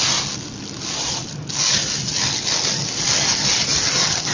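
Thin plastic carrier bag rustling and crinkling as it is handled and held open, in several uneven swells, the loudest about two seconds in.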